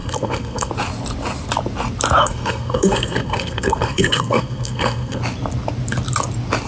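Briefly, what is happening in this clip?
A person chewing crunchy salad leaves close to the microphone.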